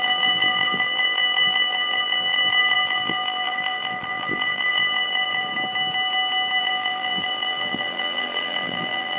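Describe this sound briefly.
Electric warning bells of a Dutch automatic half-barrier level crossing ringing continuously, a rapid, steady metallic ringing: the signal that a train is approaching and the barriers are down or coming down.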